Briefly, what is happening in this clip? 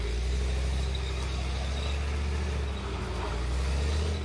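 Tank's diesel engine running loud as it drives past, its low note rising and falling as it speeds up and slows down.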